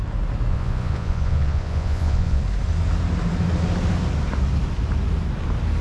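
Low, steady rumble of road traffic: the engines of cars and trucks running as they move slowly along the street.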